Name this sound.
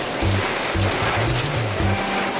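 shower spray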